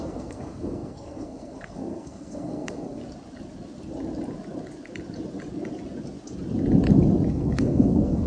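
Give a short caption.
Light rain dripping, with scattered drops ticking.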